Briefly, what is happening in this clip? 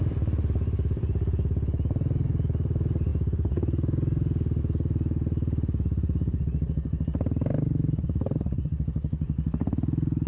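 ATV engine running steadily under load as the quad wades through deep water. Water is pushed aside at its wheels and body.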